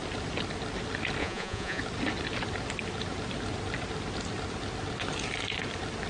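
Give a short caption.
Close-miked eating of a hotteok (Korean sweet filled pancake) sandwiched with vegan ice cream: bites and moist chewing, with scattered short crunches and mouth clicks over a faint steady background hiss.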